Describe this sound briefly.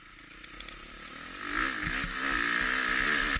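Motocross bike engine heard close up from the bike's own onboard camera, revving hard and backing off in long swells as it accelerates along straights and slows into corners.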